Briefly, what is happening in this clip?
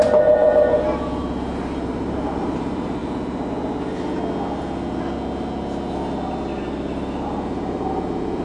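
A steady low hum from a train standing at a platform.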